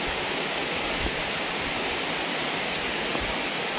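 Steady hiss of rain falling on the pond's surface.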